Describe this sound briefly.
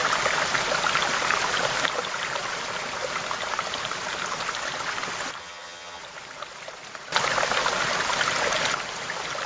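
Fountain water splashing and running steadily down a stone cascade.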